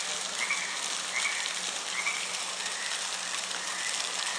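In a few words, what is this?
animal chirping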